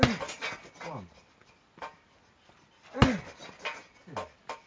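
Kicks landing on a hanging heavy punching bag: two loud sharp thuds about three seconds apart, each followed by a short falling grunt, with a few smaller knocks in between.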